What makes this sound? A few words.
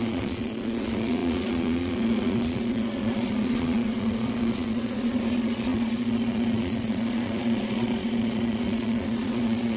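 bag making machine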